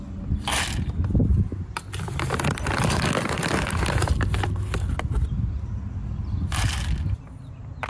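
Plastic bags and packaging rustling and crinkling while being rummaged through by hand, with scattered clicks and knocks, busiest in the middle. A low rumble underneath stops abruptly about three-quarters of the way in, leaving a few faint clicks.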